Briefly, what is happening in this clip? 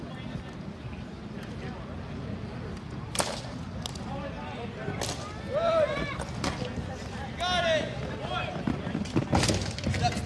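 Ball hockey rink din: players' voices shouting across the rink over a steady low background, with a few sharp clacks of sticks and ball.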